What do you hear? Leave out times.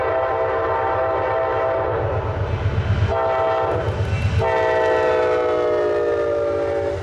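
A railroad crossing bell rings steadily.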